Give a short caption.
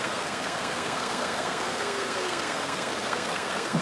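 Shallow rocky forest creek running steadily over stones, with a few brief faint calls scattered over the water noise.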